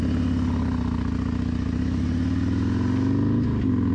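Harley-Davidson Milwaukee-Eight V-twin with an S&S 475 cam, running through a Bassani mid-length 2-into-1 exhaust as the bike accelerates away from a stop. The engine pitch rises steadily, dips at an upshift about three and a half seconds in, then rises again.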